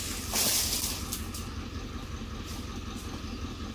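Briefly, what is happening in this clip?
Dry cut oil palm fronds rustling and crackling as they are handled and walked over.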